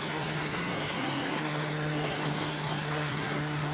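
Heritage passenger carriages rolling past at speed: a steady, loud rush of wheel and rail noise with a constant low hum, and faint regular clicking of wheels over rail joints.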